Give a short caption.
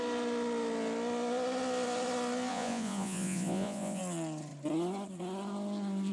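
Rally cars driven flat out on a gravel stage, engines at high revs rising and falling repeatedly as the drivers shift and lift for corners.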